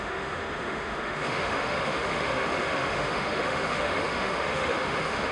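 Steady vehicle engine and road noise, a continuous rumble with hiss. It steps up louder about one and a half seconds in and cuts off abruptly near the end.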